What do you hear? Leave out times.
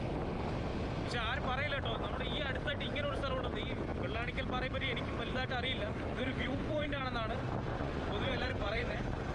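Steady, loud rumble of wind on the microphone over a running vehicle, with a voice-like warbling that comes and goes throughout.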